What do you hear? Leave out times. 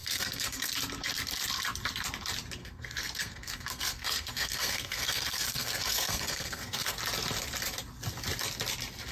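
Crinkling and tearing of a trading card pack's plastic wrapper being ripped open and handled, with many small crackles and clicks.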